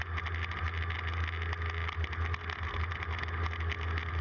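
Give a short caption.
Motorcycle at road speed, recorded onboard: a steady engine drone under loud, deep wind rumble on the microphone.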